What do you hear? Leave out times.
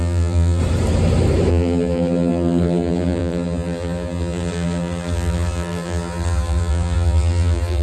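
A line of Shelby and Ford Mustang V8 sports cars driving slowly past, one after another, their exhausts rumbling. The sound swells and fades as each car nears and goes by.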